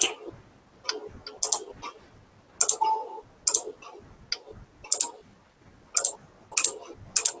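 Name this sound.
computer mouse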